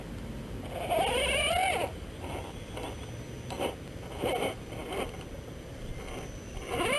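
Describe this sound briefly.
Axial Wraith RC rock crawler's electric motor and gears whining in short throttle bursts as it crawls over rock, the pitch rising and falling with each burst.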